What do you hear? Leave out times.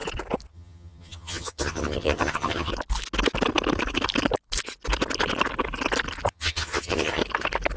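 Close-miked eating sounds of burgers and fried chicken played back at several times normal speed: a fast, continuous stream of chewing, crunching and wet mouth noises.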